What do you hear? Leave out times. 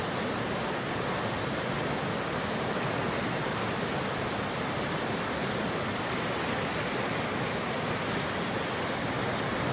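River water rushing through the narrow spillway gap of a small hydropower weir, a steady loud rush of white water.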